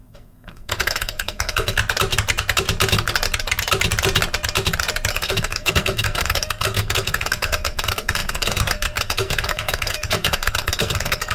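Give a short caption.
Fast, continuous typing on a Model F77 reproduction keyboard with capacitive buckling-spring switches.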